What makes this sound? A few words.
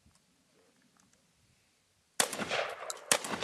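shotgun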